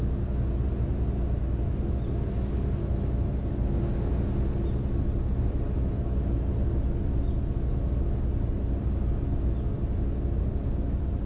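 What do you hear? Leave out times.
Car ferry's engines running underway, heard on deck as a steady low drone with a constant hum of several tones.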